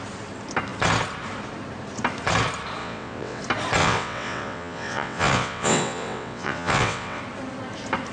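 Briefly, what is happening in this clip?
Stamping press punching lobster-clasp blanks from a hand-fed metal strip in a guide-pillar die set.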